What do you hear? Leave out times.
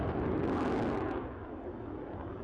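Jet noise of a single-engine F-16 Fighting Falcon flying overhead, a loud continuous roar.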